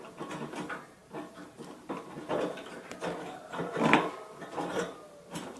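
Irregular clattering and scraping from a budgie cage being handled as a plastic food dish is set inside, a quick uneven series of knocks that dies away near the end.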